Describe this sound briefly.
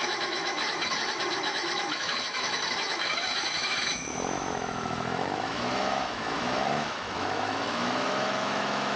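Freshly rebuilt 1969 Porsche 911T air-cooled flat-six starting for the first time and running, with its cooling fan whirring.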